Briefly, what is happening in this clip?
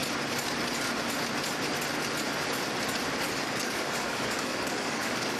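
Bank of yarn winding machines running on a factory floor: a loud, steady mechanical clatter with fast fine ticking throughout.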